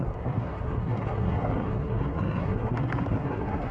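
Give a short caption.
Heavy rain falling on a car's roof and windshield, heard from inside the cabin, over the steady low rumble of the car driving on a wet dirt road.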